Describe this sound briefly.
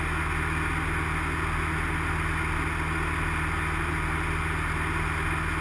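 Light single-engine aircraft's piston engine and propeller running steadily in flight, a constant drone with a rush of airflow, heard from inside the cockpit.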